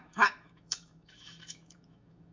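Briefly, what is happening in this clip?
A boiled crawfish being pulled apart and peeled by hand: sharp shell cracks and wet rustles.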